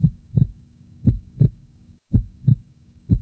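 Heartbeat sound, a steady lub-dub: four double beats about a second apart, over a faint low hum.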